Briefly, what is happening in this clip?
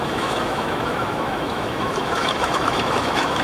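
Steady rush of river water along the hull of a moving kayak, with a few small splashes.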